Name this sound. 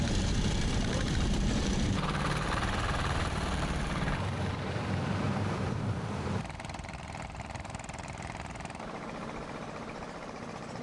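boat engine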